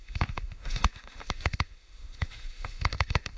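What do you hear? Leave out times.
Norco Shore 2 full-suspension downhill mountain bike rattling and clattering at speed over a rough forest trail: tyres on dirt and a dense run of sharp knocks from chain, frame and suspension over a low rumble, heard from a chest-mounted camera.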